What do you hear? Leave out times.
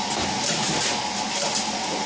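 Knife chopping fresh greens on a thick wooden chopping block.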